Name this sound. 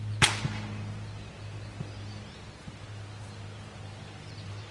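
soccer ball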